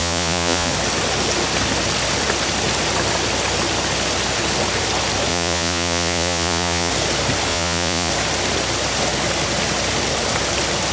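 Water running down a rock-lined backyard stream and over its stone spillways: a steady, even rush that holds at one level throughout.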